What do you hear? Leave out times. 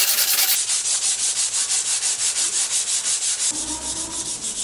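Sandpaper rubbing back and forth over a steel knife blade in rapid strokes: hand sanding of the blade after hardening. The rubbing comes in several stretches that start and stop abruptly.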